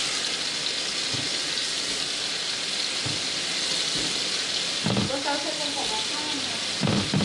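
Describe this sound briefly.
Scallops sizzling in hot butter and olive oil in a frying pan, a steady high hiss as they are laid into the pan one by one.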